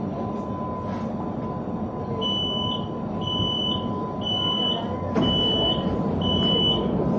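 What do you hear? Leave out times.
Door-closing warning on a commuter electric train.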